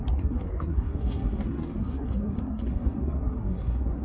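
Close-up chewing of a fried fish sandwich: soft wet mouth clicks and smacks, over a steady low rumble.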